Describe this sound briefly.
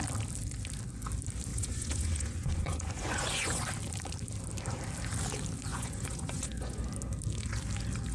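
A hand squishing and stirring wet red dirt mud in a bucket: irregular wet squelching and sloshing.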